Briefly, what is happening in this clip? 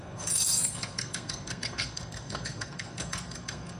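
A fork whisking raw eggs in a glass bowl.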